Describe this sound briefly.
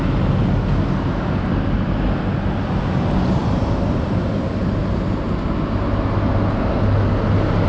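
Steady outdoor rumble of road traffic.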